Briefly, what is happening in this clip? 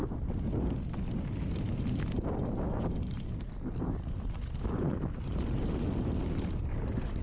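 Wind buffeting a GoPro Hero 5 Session's microphone as a mountain bike rides fast down a dirt forest trail, with tyre rumble and frequent short rattles and knocks from the bike over bumps.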